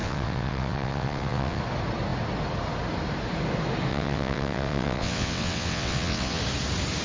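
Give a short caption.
Car-wash bay with a car creeping in: a steady low rumble of the car and wash machinery.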